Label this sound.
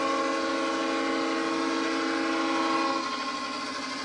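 model train horn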